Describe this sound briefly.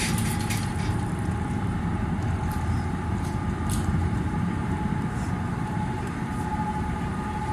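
Steady machinery hum of the moored ro-ro ferry MV Isle of Lewis, a constant mid-pitched tone over a low rumble.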